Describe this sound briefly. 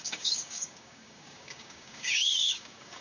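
Short high-pitched animal calls over a quiet background.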